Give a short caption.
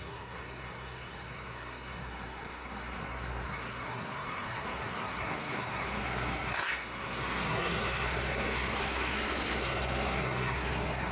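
Light truck approaching and passing close.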